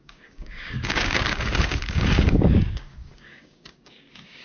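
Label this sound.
handling noise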